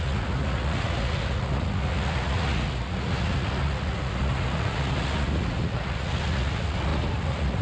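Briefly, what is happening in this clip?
Wind buffeting the microphone and the rush of white wake along the hull of a motor boat under way, over a steady low rumble.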